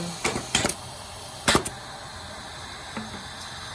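Four linked Hibar 4F-3C pneumatic piston filling machines cycling on compressed air while running almost dry: sharp clicks of the air-driven pistons and rotary valves, three in the first two seconds at irregular spacing, over a steady air hiss.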